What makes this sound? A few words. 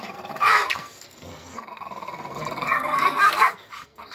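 dog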